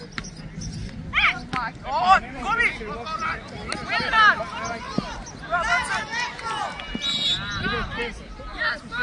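Voices calling and shouting across a soccer pitch during a match, with a sharp knock at the very start. A short, high whistle sounds about seven and a half seconds in, as a foul is called and a free kick awarded.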